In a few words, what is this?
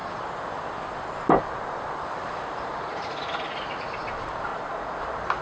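knock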